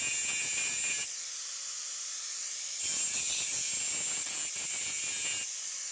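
Electric angle grinder with an abrasive disc grinding on the metal of a truck cargo-box door in two loud bouts. Between the bouts the motor spins free at a steady pitch, and near the end it winds down with a falling pitch.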